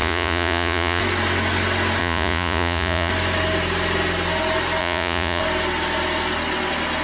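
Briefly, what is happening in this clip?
Replacement 2.5-litre four-cylinder engine in a 2011 Toyota Camry idling steadily on its first start after an engine swap, running smoothly.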